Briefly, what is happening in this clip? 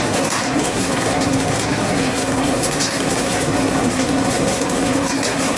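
A motor running steadily, an even hum with a few held tones that does not change for the whole stretch.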